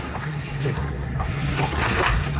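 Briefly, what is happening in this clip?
Small waves lapping and splashing at the water's edge, with a low steady engine hum under them that swells and fades, as of a motorboat passing on the water.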